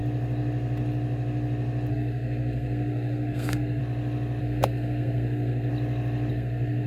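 Steady electric hum of running aquarium equipment, with one sharp click about five seconds in.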